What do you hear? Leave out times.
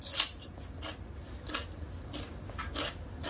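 Close-up eating sounds: a mouthful of dry instant noodles slurped in.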